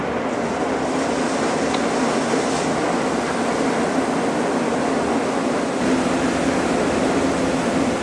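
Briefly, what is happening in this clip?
Grain-handling machinery running with a steady drone and hum as a gravity wagon unloads shelled corn into the receiving pit.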